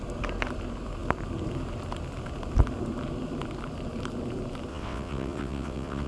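Steady rain falling on water, an even hiss with scattered sharp drop ticks. A single dull thump stands out about two and a half seconds in.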